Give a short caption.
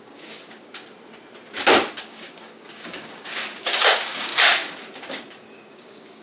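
Toy blaster being worked and fired.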